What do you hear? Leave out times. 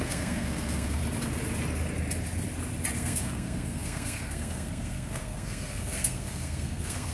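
Van-mounted soot-extraction vacuum unit running with a steady, loud, low machine rumble.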